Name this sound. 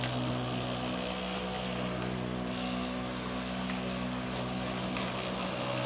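lawn mower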